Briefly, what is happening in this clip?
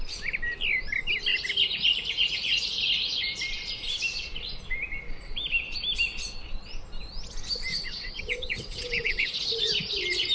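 Chorus of songbirds.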